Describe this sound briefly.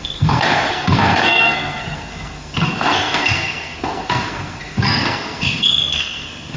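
Squash rally.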